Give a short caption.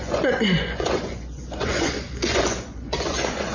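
Spatula stirring sugar and flour in a stainless steel mixing bowl: irregular scrapes and light clinks against the metal.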